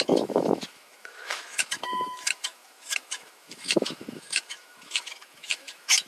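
Hand sheep shears snipping through a fleece: a series of sharp, irregular metal snips, about a dozen in all, with a short low noise right at the start and a brief ringing tone about two seconds in.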